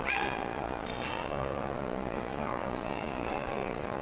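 A dog yipping and whining in two short, high-pitched calls, the first rising sharply about a quarter second in and the second a thin whine about a second in.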